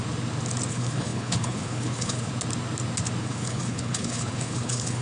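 Typing on a computer keyboard: an irregular run of light key clicks over a steady low hum.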